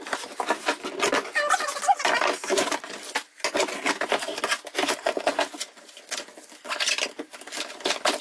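Cardboard box and its cardboard inserts being handled and moved: irregular scrapes, taps and rustles.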